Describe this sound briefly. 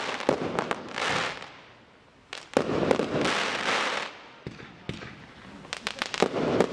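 Aerial fireworks display.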